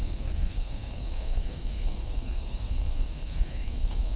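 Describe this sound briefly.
Steady, high-pitched drone of a cicada chorus, with a low rumble of wind on the microphone.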